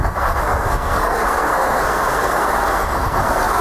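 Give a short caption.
Steady rushing noise of wind on the microphone.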